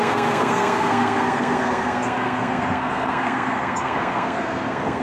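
Street traffic noise around a responding 2016 Pierce Arrow XT fire engine. A steady siren-like tone slowly falls in pitch throughout.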